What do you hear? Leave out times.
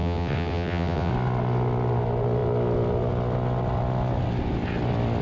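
Several 90 cc pit bike engines revving and accelerating together in overlapping rising sweeps of pitch. The pitch repeatedly falls back and climbs again as the riders shift up through the gears.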